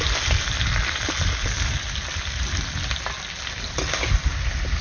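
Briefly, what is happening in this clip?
Broken fish heads sizzling in hot oil in an aluminium wok, with a metal slotted spatula scraping and clinking as the pieces are stirred and lifted out onto a steel plate.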